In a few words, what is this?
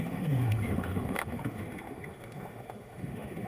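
underwater bubbles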